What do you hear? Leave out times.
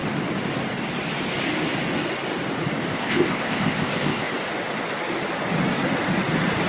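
Ocean surf pounding on coastal sandstone rocks.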